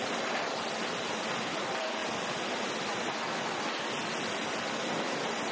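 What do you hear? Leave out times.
Steady noise of sawmill machinery running: the conveyors and drives of a hardwood lumber grading line, with a constant hum underneath.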